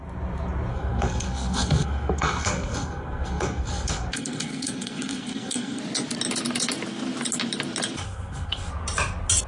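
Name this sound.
knife chopping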